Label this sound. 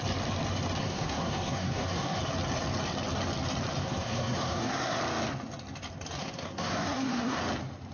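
car engine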